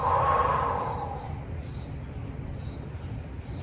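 A woman's long audible exhale, fading out after about a second and a half, then faint room tone.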